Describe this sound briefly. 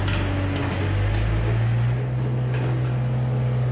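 Yanmar B37 mini excavator's diesel engine running as the machine travels and turns on its tracks.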